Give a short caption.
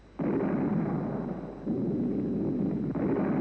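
Artillery shell explosions on an old newsreel soundtrack.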